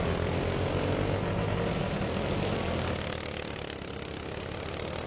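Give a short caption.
Small single-cylinder four-stroke racing go-kart engine running hard on a dirt oval, its pitch rising and falling through the laps.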